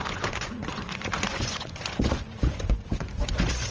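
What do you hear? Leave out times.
Plastic film wrapping crinkling and rustling as long plastic-wrapped car side skirts are handled in a cardboard box.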